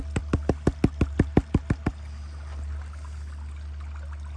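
Green plastic gold pan being shaken quickly side to side, the water and heavy concentrate sloshing and slapping against the pan in even strokes about six a second. The shaking stops about two seconds in, leaving a steady low hum.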